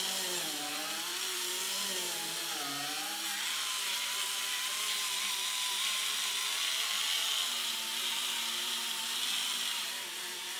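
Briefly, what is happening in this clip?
Right-angle pneumatic grinder with a sanding disc stripping paint from a car's steel wheel arch down to bare metal.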